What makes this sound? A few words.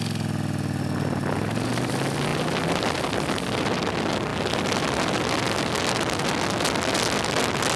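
motorcycle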